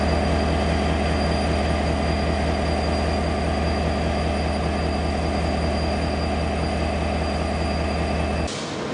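Renfe Class 334 locomotive's Caterpillar V12 diesel idling while standing, a steady deep rumble with a steady high whine above it. About eight and a half seconds in it cuts to a Renfe Class 252 electric locomotive standing, giving a quieter, steady hum.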